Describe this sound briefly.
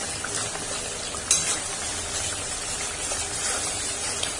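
Spice masala frying in hot oil in a metal kadai, sizzling steadily.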